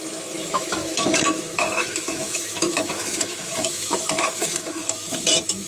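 A metal ladle stirring beef and spices frying in oil in a pressure cooker: a steady sizzle broken by irregular scrapes and clicks of the ladle against the pot, the sharpest near the end. The meat and masala are being fried (bhuna) just after the coriander, chili, turmeric and salt have gone in.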